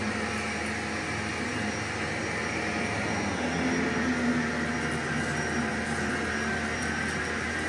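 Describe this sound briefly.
Vacuum cleaner running steadily through slow cleaning passes, its motor hum with a few held tones swelling and easing a little.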